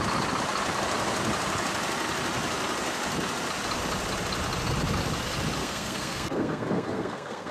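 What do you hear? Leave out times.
Diesel truck engines in three shots. First a Scania T-series (Torpedo) V8 idling steadily.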